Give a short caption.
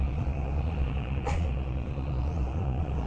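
Inside a moving city bus.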